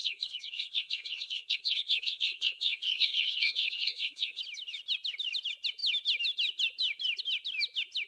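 A bird chirping in a fast, even series of short downward chirps, about six a second, stopping shortly before the end.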